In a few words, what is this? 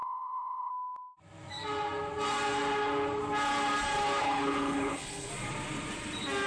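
train horn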